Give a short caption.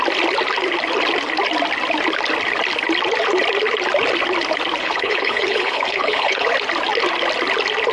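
Small rocky stream trickling and splashing over low cascades between boulders, a steady even flow.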